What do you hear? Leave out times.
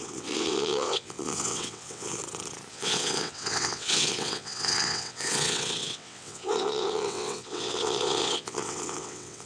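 Domestic cats purring close up, in three clips joined by abrupt cuts. First comes a soft purr that swells with each breath.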